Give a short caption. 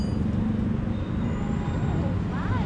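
Busy street traffic of motor scooters running and passing close by, a steady engine rumble.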